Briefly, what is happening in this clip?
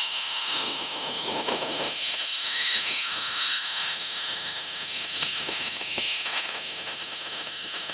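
Makita angle grinder cutting into the steel side of a safe: a high-pitched whine that slides up and down in pitch as the disc bites into the metal.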